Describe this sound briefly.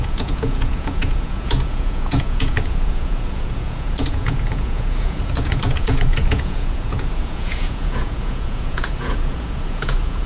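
Computer keyboard being typed on in scattered, irregular taps, with the odd sharper click, as a folder name is entered.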